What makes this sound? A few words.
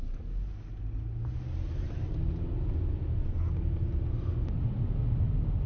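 car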